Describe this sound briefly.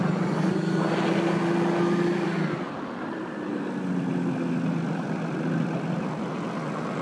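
Paramotor engine and propeller running steadily in flight.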